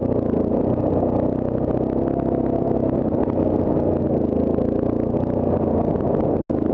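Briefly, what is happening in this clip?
Yamaha Grizzly ATV's single-cylinder engine running at low trail speed on a rocky dirt track, its pitch rising and falling gently with the throttle.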